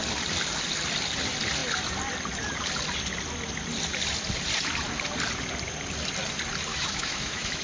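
Water pouring from a spout into a stone fountain basin, a steady running splash.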